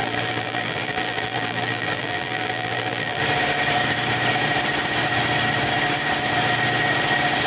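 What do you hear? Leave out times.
Air compressor running steadily, a hum with a hiss, supplying continuous air at about 150 psi into the cylinder so that the valves are held shut while their springs are compressed.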